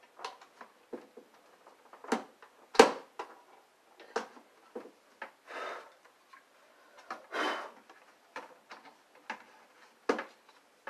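Scattered clicks, knocks and scrapes of plugs and cords being handled at a plastic surge protector, with a sharper knock about two and a half seconds in and another near the end, and two longer scrapes in between.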